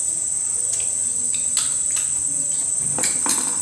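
Insects trilling steadily at a high pitch, with several light clicks of a metal spoon against a plate of rice porridge.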